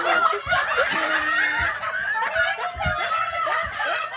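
Several people laughing together in overlapping peals, with a few short low thumps underneath.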